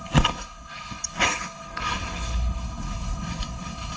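A sharp metal click as a wrench on a nut at the fuel injector of a Yanmar 1GM diesel engine snaps loose, followed about a second later by a softer knock, then faint ticking as the high-pressure fuel line nut is spun off by hand.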